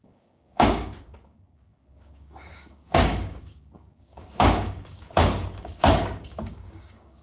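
Five hard clunks at uneven intervals as the rear CV axle of a 2003 Polaris Sportsman 500 H.O. is yanked to pop its inner end out of the differential.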